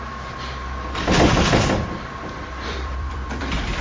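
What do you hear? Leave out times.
A doorknob being jiggled and rattled.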